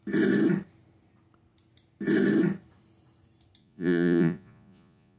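A short snippet of a recording played back three times over computer speakers, each playback a harsh, noisy burst of about half a second, about two seconds apart, with a faint click just before each.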